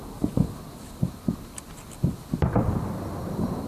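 Distant fireworks bursting: an irregular run of low, dull booms, several a second, with one sharper, louder bang a little past halfway.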